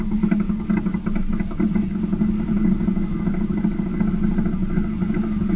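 Boat's outboard motor idling with a steady low hum, faint light ticking over it.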